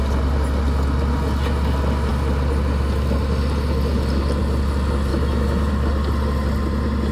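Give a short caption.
Small crawler bulldozer's diesel engine running steadily under load as the dozer pushes a heap of wet mud.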